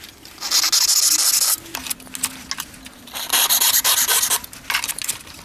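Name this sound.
hand saw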